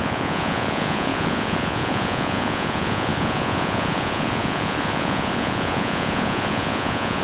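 River rapids rushing steadily, white water pouring over rock ledges.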